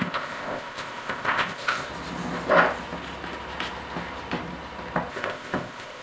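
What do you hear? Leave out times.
Origami paper being handled, folded and creased by hand.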